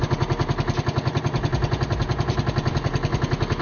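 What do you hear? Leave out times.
A fishing boat's inboard engine running steadily underway, a fast even thumping.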